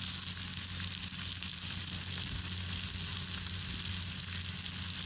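Needlefish fillets frying in butter and garlic in a pan: a steady sizzling hiss with fine crackling spits, over a low steady hum.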